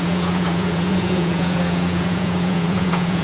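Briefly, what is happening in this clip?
Steady hum of an electric fan running at full speed. A few faint pops and ticks come from cumin seeds frying in hot oil in an iron kadhai.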